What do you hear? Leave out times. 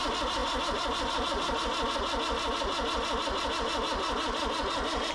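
Starter motor cranking an old Citroën's petrol engine, its carburettor just primed with fuel from a temporary tank.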